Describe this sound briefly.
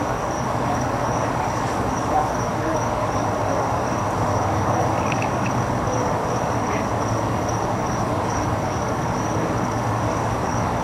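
A cricket trilling on one high, unbroken note over a low steady rumble of background noise.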